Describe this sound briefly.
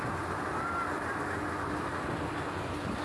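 Steady low rumble of wind buffeting the microphone.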